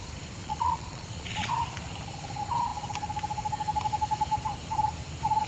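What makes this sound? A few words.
animal call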